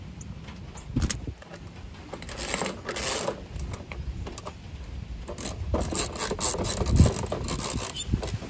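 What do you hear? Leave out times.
Socket wrench driving screws into the mower's plastic baffles.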